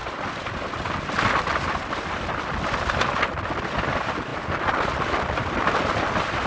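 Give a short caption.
Strong wind of 30-plus knots buffeting the microphone in rising and falling gusts, over the wash of choppy sea water.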